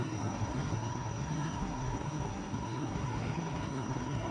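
Steady rumble and hum inside an RTA Blue Line light rail car, with a thin steady whine running through it.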